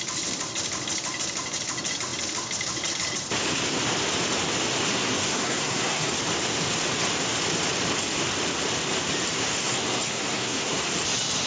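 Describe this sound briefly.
Hundreds of small lighter valve parts rattling as they are shaken across the perforated plates of a vibrating arranging feeder, a dense, steady clatter.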